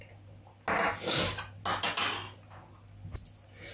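Small ceramic dishes clattering: a sudden knock with a short rattle about a second in and another around two seconds, then a couple of faint clicks near the end.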